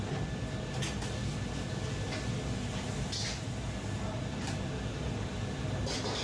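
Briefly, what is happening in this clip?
Commercial kitchen wok station: a steady rumble from the range hood extractor and gas wok burners, with a few clinks of utensils and short hissing bursts.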